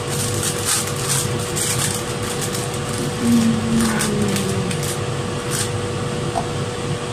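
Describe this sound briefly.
Onions, peppers and mushrooms frying in a pan: a steady low sizzle with scattered pops and crackles, over a faint steady hum.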